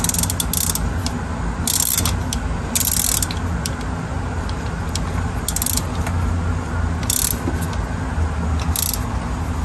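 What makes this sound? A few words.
ratchet wrench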